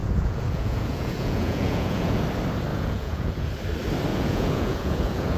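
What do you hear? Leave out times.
Sea waves washing on the shore, the hiss swelling and easing, with wind buffeting the microphone in a low rumble.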